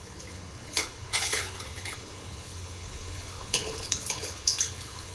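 Steel ladle clinking and scraping against an iron kadai while gulab jamun balls fry in oil, in two short bouts of clicks, one about a second in and one about three and a half seconds in. A low steady hum runs underneath.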